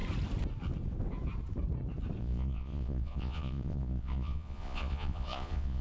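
A flock of flamingos honking: several short calls, the clearest about three to five seconds in, over a steady low rumble.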